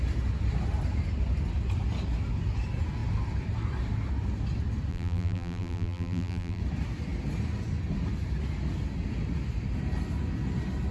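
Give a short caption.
Freight cars of a mixed freight train, covered hoppers and tank cars, rolling past close by: a loud, steady rumble of steel wheels on the rails.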